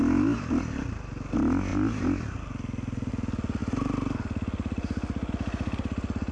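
Motorcycle engine revving in a few short blips, then settling about two and a half seconds in to a steady idle with evenly spaced firing pulses, with one brief blip of the throttle near the middle.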